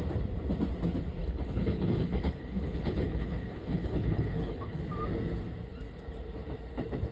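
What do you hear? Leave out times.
Running noise of a JR West 223 series 2000-subseries trailer car (SaHa 223-2096), heard inside the car.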